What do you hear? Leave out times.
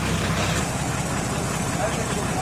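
An engine running steadily at idle.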